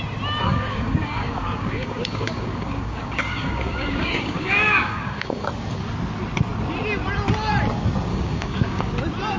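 Young players' and sideline voices calling out across an open soccer field, with several sharp knocks, one much louder than the rest about two-thirds of the way in.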